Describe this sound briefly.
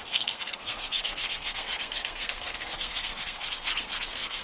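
Hand wet-sanding of an alloy wheel rim's edge with 600-grit wet and dry paper: quick, steady back-and-forth rubbing strokes, flatting and feathering the repair smooth before paint.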